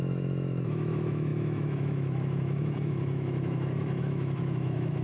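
2017 Triumph Street Triple 765RS inline-three engine through a Scorpion Serket aftermarket exhaust, running at steady revs, with a slight change in pitch about a second in.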